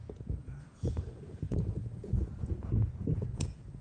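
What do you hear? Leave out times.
Handling noise from a phone being fitted and adjusted in a tripod mount: irregular clicks, knocks and low thumps of fingers and plastic against the phone's body and microphone.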